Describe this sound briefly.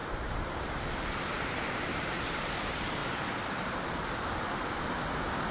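Snowstorm wind blowing in gusts.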